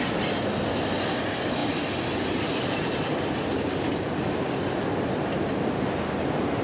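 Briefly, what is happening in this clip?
Freight train of autorack cars rolling past.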